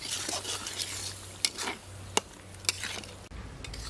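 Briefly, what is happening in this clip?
Metal spatula stirring and scraping spice paste frying in oil in a karahi.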